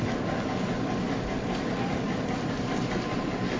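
Steady low room noise with a faint constant hum underneath, unchanging throughout.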